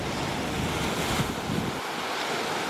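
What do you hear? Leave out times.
Ocean surf breaking and washing up the beach, a steady rushing with wind rumbling on the microphone.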